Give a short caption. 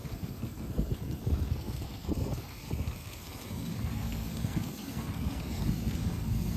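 Steady hiss of water being sprayed onto an aluminum microchannel condenser coil, with water running off and dripping onto the metal roof.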